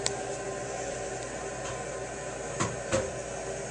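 Steady low background hum, broken by one sharp click near the start and two dull knocks about three seconds in.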